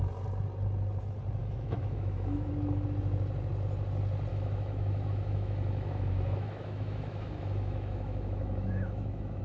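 JCB backhoe loader's diesel engine running steadily as the machine pushes its front bucket through floating pond weed. A single knock about one and a half seconds in and a short steady tone soon after.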